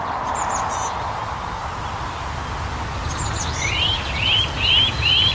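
Small birds calling: a few short high notes, then a run of four quick rising chirps about three and a half seconds in, over a faint low rumble.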